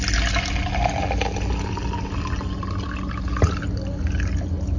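Leftover gasoline pouring from the bottom section of an outboard's vapor separator tank into a glass mason jar, a steady trickle and splash whose pitch rises over the first few seconds as the jar fills. A small tap about three and a half seconds in.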